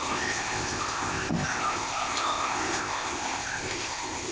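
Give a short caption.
Milking parlour machinery running with a steady mechanical hum and rattle.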